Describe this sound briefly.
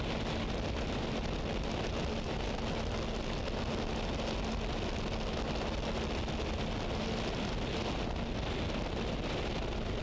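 Gas-turbine race boat (Caterpillar turbine, Arneson drive) running steadily underway, loud, with a thin high whine above the rush. Wind buffets the microphone.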